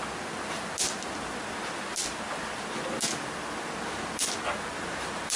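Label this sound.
bingo balls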